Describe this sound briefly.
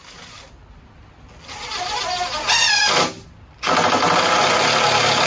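Cordless impact driver driving long deck screws into wooden joist blocking, in several runs of rapid hammering.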